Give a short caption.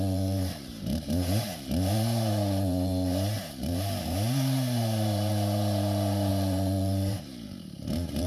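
Two-stroke gas chainsaw running at high revs in the deadfall.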